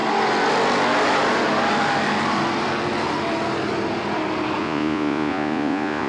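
Engines of a pack of stock cars racing on a dirt oval: a loud, steady drone whose engine notes rise and fall as the cars pass.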